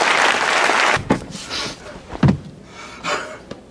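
Audience applauding, cut off abruptly about a second in, then two dull thumps about a second apart.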